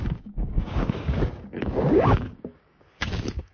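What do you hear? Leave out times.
Close handling noise from inside a zippered bag: a zipper, rustling fabric, scraping and knocks as a hand rummages among the LiPo battery packs.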